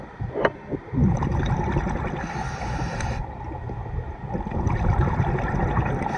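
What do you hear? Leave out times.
A scuba diver breathing through a regulator underwater.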